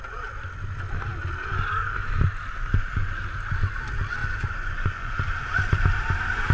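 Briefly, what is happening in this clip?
Ride noise from a helmet-mounted camera on an electric dirt bike crossing rough ground: wind rumbling on the microphone and knocks from bumps in the track, over a steady high whine.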